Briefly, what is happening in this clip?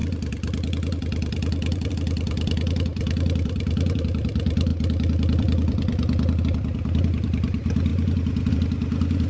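2007 Harley-Davidson V-Rod Night Rod's liquid-cooled Revolution V-twin idling steadily.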